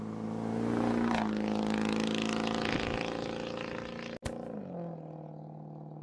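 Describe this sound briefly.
A truck engine accelerating along a road, its note climbing and growing loud.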